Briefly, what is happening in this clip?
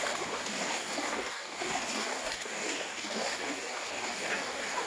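Water splashing and lapping at the river's edge as a large fish is hauled in on a hand line and thrashes in the shallows.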